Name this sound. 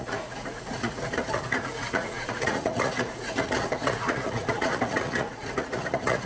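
stirring pan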